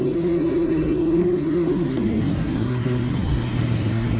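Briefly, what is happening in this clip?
Aprilia sport bike's engine running hard at motorway speed, heard from the rider's seat as a steady drone under heavy wind rush.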